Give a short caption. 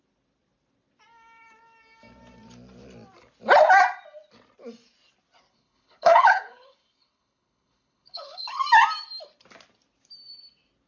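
Domestic cat vocalising.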